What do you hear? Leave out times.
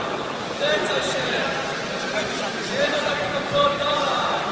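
Indistinct voices and chatter in a large sports hall.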